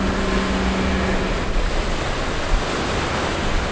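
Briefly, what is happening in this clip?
Rushing, churning water of fast current and standing waves, with heavy wind buffeting the microphone.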